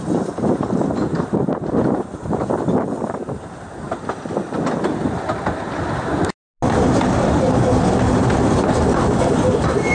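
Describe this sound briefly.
Running noise of a 15-inch-gauge miniature railway train, first heard from an open coach on the move. After a cut.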